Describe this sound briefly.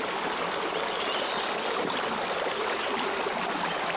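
Shallow stream running over rocks: a faint, steady trickle of water.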